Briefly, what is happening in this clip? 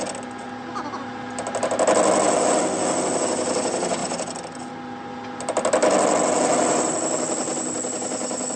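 Metal lathe turning a heavy truck wheel hub, the cutting tool shaving metal from it with a steady high-pitched whine over the machine's running. The cutting sound falls away briefly a few times as the cut stops and restarts.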